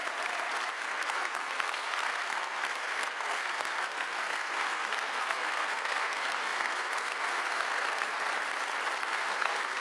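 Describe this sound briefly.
Sustained applause from a crowd in a hall: many people clapping steadily, without a break, for about half a minute.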